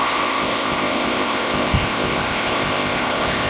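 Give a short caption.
Boeing 747-8's newly installed GEnx turbofan being started on the wing for an operational check.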